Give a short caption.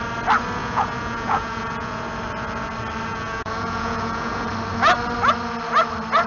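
Walkera QR X350 Pro quadcopter's motors and rotors humming steadily, heard close from the aircraft itself, while a dog below barks sharply at it.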